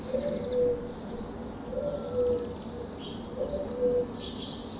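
A dove cooing: the same two-part phrase, higher then lower, comes four times at even spacing of under two seconds. Faint high twittering from swallows and other small birds runs over it.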